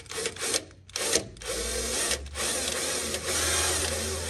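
Cordless drill boring a 3/32-inch pilot hole through aluminium fuselage skin. The motor gives a few short spurts, then runs steadily from about a second in.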